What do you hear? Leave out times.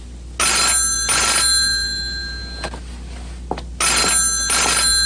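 Old-style desk telephone bell ringing: two rings.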